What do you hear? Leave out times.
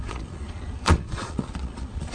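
Plastic interior trim panels of a 2012 Jeep Liberty's cargo area being handled and pressed back into place: four sharp clicks and knocks.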